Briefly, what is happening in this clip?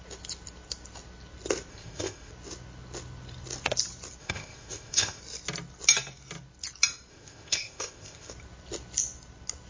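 Close-miked eating: chewing and biting food in irregular bursts of small crackles and smacks, with a metal spoon now and then clinking and scraping on a ceramic plate.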